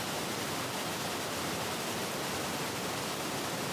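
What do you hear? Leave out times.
Steady, even hiss of running water with no breaks or single drops standing out.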